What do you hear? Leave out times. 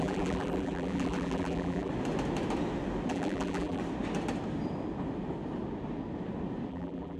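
Container flatcars of a freight train rolling past, the wheels clicking sharply over the rails with a steady rumble.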